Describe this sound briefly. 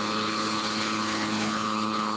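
XYZ 53cc twin-cylinder boxer gasoline engine of a large RC model warbird, turning its propeller through Keleo scale exhaust stacks, running at a steady high speed.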